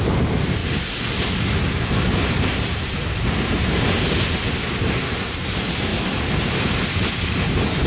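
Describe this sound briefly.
Beehive Geyser in full eruption, its water-and-steam column jetting from the cone with a steady, deep rushing noise.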